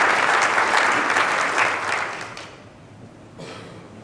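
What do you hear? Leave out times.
Audience applauding.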